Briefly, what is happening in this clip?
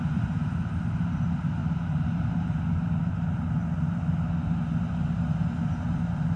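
Rostselmash Don-1500 combine harvester working a wheat field: its diesel engine and threshing machinery make a steady drone with a strong low hum.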